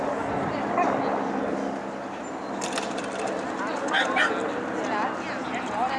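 Dog barking: one bark about a second in and two close together about four seconds in, over a steady murmur of voices.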